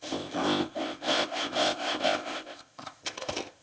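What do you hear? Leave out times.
Hand saw cutting dovetail tails in a mahogany board.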